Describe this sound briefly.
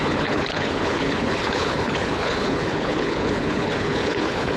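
Steady rushing noise from riding a bicycle on a wet street: wind on the microphone and tyre hiss, with scattered clicks and rattles.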